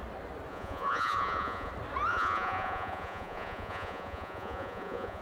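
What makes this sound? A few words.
shout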